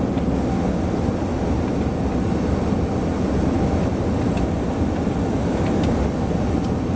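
Steady cabin noise of a Cessna 208 Caravan in flight, its single PT6A turboprop engine and propeller running with rushing airflow, a deep, even sound heard from inside the cabin during the descent to land.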